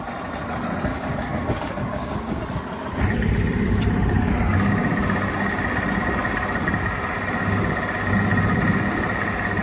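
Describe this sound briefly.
2004 Yamaha 200 hp HPDI outboard running at low speed, pushing the skiff.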